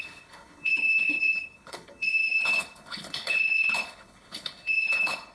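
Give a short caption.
Non-contact voltage tester pen beeping in a steady high tone, about seven beeps of uneven length, as it picks up live voltage on the panel wires now that the key switch is on. Short clicks and rattles sound between the beeps.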